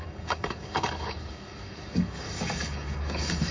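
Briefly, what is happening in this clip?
Scattered sharp clicks, knocks and scrapes as a gloved hand searches among the parts of a car's engine bay.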